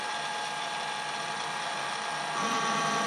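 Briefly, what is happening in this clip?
Colchester Bantam metal lathe running under power while screw-cutting a thread, its gearing whining steadily.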